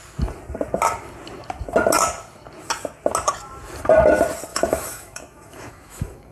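Stainless steel mixing bowl knocking and scraping on a stone counter as stiff wheat-flour and semolina dough is kneaded in it by hand: irregular knocks with brief metallic ringing, the loudest about one and a half and four seconds in.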